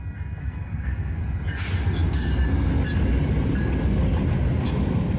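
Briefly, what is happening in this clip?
VIA Rail P42DC diesel locomotive and its LRC passenger coaches passing a level crossing.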